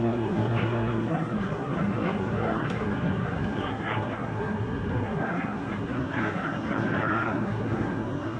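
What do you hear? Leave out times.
A Supermarine Spitfire's V12 piston engine droning as the aircraft flies a display.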